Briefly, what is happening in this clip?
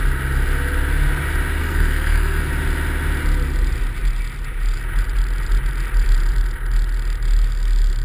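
Land Rover Discovery driving along a lane, its engine running with road rumble.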